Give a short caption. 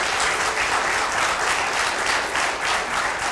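Audience applauding.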